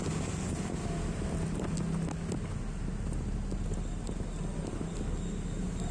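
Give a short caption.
Street traffic: motor vehicle engines running with a steady low hum.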